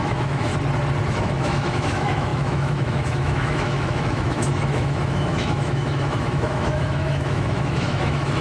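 Steady factory machinery noise: a continuous low hum under a haze of mechanical clatter, with a few faint clicks.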